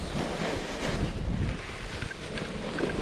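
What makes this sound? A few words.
wind noise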